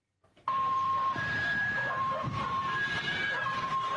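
A two-tone siren alternating between a low and a high note, each held for just under a second, starting about two-thirds of a second in over loud street noise.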